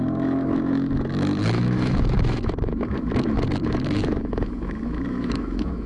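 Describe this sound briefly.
Sea-Doo Spark personal watercraft's three-cylinder Rotax engine running at speed, its pitch rising and falling with the throttle.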